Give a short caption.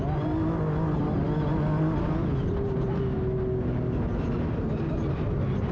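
Honda Ridgeline Baja race truck's engine running hard at high speed on desert dirt, heard from inside the open cab.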